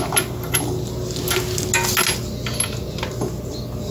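Sharp metallic clicks and clinks as a drum-brake wheel cylinder is pushed by hand into place against the brake shoes and their pushrods on the backing plate. The loudest click comes right at the start and a short cluster of clicks about two seconds in, with lighter handling noise in between.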